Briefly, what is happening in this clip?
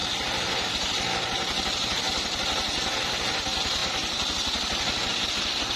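A homemade circular saw bench, belt-driven by a single-cylinder stationary diesel engine, runs steadily while its large blade rips a log lengthwise.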